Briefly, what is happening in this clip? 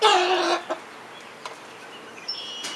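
Backyard chickens clucking and calling, with small high chirps scattered throughout.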